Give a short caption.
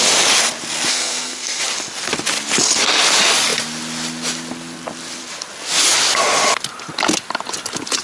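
Close handling noise from gloved hands working with a caught fish and fishing tackle in an inflatable boat: rustling and scraping bursts.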